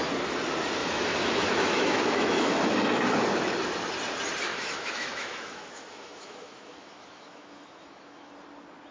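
Freight train wagons rolling past on the rails, swelling about one and a half to two and a half seconds in, then fading away with a few sharp clacks as the end of the train goes by.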